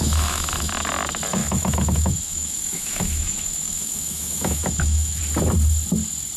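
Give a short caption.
Pond wildlife: insects keep up a steady high-pitched drone while frogs croak, mixed with scattered knocks and handling noise.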